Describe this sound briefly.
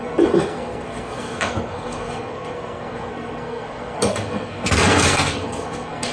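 Oven door and baking dish knocking and clunking.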